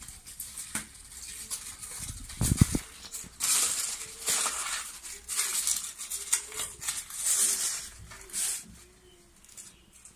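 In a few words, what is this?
plastic film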